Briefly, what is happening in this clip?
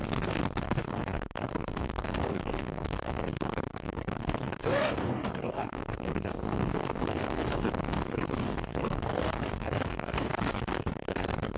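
A wooden roller coaster train running at speed over its track: a loud, continuous rumble and clatter from the train, with wind buffeting the microphone.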